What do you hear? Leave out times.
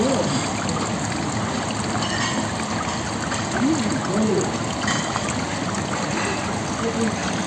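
Small garden fountain.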